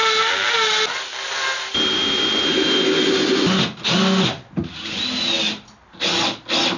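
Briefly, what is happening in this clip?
Cordless drill running in several short whining runs, its pitch shifting from run to run, driving screws into wood.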